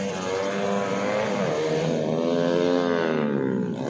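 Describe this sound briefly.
Several small racing motorcycles accelerating and braking through corners, their engines revving up and falling back over and over as they pass.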